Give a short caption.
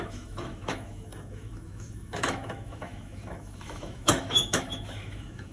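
Scattered light clicks and rattles from a wire hamster cage.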